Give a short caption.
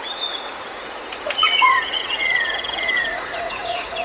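A chorus of many birds calling at once over a steady background hiss.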